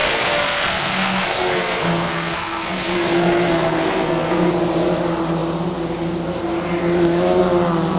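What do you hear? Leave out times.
Formula Ford 1600 race cars running at speed, their engines making a steady drone with notes that rise and fall several times as the cars pass and change speed.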